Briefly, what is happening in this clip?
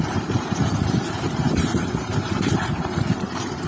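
A white ladle stirring chunks of beef and fresh dill in a nonstick electric pot, giving irregular soft knocks and wet scraping. A voice talks in the background.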